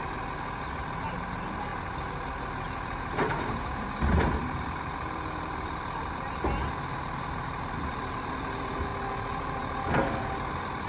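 Automated side-loader garbage truck running steadily while its hydraulic arm grabs a wheeled trash cart and lifts it toward the hopper. A few clanks and thumps from the arm and cart break through the running, the loudest about four seconds in and another near the end.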